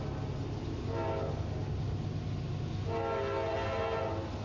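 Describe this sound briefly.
A freight locomotive's multi-note air horn sounding long and short blasts again and again at a grade crossing, over the low rumble of the diesel engine.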